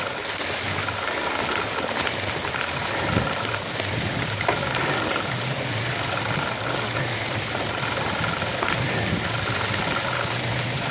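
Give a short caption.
Bicycle riding over a rough grassy towpath: the frame and mounted camera rattle and knock over bumps.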